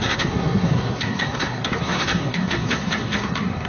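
Bajaj Pulsar 125's single-cylinder engine idling steadily, its exhaust note heard from beside the bike.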